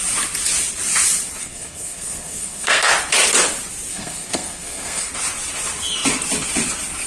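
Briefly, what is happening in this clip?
Scattered clicks and knocks of a ratcheting torque wrench and socket being worked on cylinder head bolts during angle torquing.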